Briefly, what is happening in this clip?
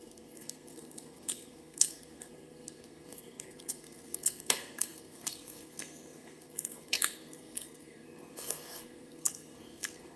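A person eating close to the microphone.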